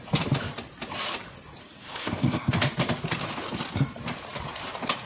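Close, irregular clicking and rustling: a sandwich being chewed near the microphone, mixed with the hoodie brushing against the device as it is handled. The sounds come in two clusters with a sharp single click near the end.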